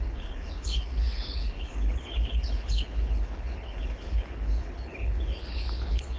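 Outdoor ambience of small birds chirping and calling sporadically in short high notes, over a steady, fluctuating low rumble.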